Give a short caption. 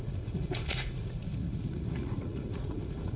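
Badgers feeding on scattered peanuts and scraps.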